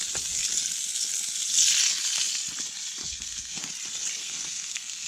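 Meat sizzling in a small cast-iron skillet, a steady hiss that swells briefly about one and a half seconds in, with scattered light clicks.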